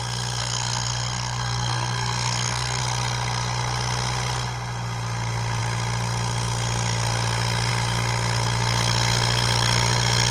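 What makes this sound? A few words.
tractor engine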